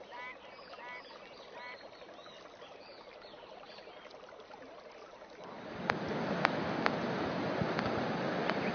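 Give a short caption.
White-water river rushing over rocks in steady rapids.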